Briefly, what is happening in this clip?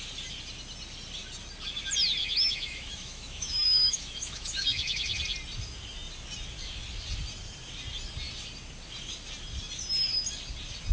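Several songbirds singing in a dawn chorus.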